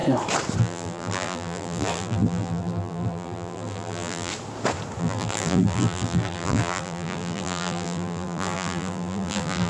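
Footsteps on dry, sandy field soil, coming as irregular crunching steps.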